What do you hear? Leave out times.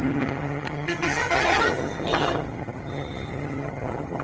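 Busy street traffic: vehicle engines running.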